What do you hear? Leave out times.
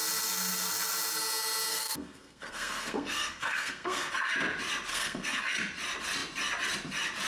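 A wood lathe runs steadily with a turning tool cutting the spinning wooden blank.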